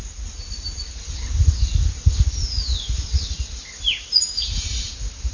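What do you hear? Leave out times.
Small birds chirping and calling in short rising and falling whistles throughout, over a steady high insect hum.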